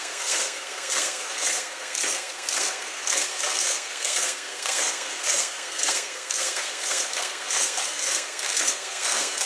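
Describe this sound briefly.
Two motorized Hot Wheels Criss Cross Crash track sets running at once: the battery boosters' spinning power wheels whir steadily as die-cast cars rattle around the plastic loops.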